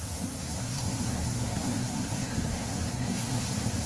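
A steady low rumble under a faint hiss of meat and mushrooms simmering in sauce in a frying pan on a gas stove.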